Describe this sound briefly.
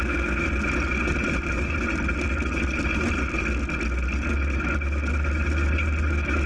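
Polaris RZR 800 side-by-side's twin-cylinder engine running at a fairly steady pace under way, with a deep drone and a steady high whine.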